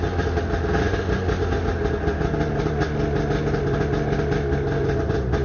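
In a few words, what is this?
snowmobile engine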